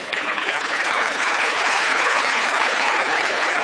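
Audience applauding, swelling about a second in and easing off slightly near the end, after a sharp single hit right at the start.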